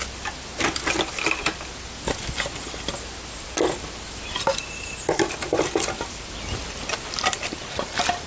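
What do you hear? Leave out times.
Split kindling sticks knocking and clattering against each other and the wooden frame of a homemade firewood bundler as they are stacked in by hand. The knocks come irregularly.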